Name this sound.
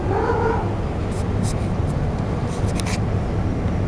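cat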